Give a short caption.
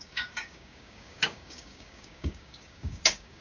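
Metal fire tongs poking and raking glowing wood embers in a stone hearth: faint scattered clinks and knocks.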